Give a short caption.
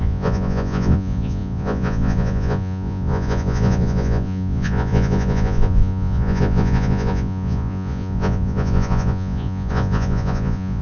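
A coin scratching the coating off a paper scratch-off lottery ticket on a wooden table, in many quick short strokes that come in louder spells with brief pauses between them.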